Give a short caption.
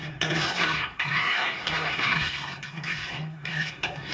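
Metal kitchen utensils clinking and scraping against pots and dishes, irregular and continuous with a few brief pauses.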